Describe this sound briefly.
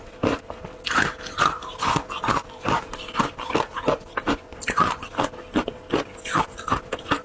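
Crushed flavoured ice chewed close to clip-on microphones: a rapid, uneven run of crisp crunches and cracks, with short pauses between mouthfuls.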